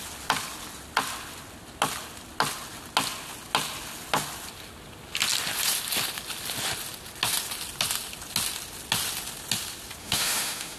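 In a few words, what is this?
knife chopping wood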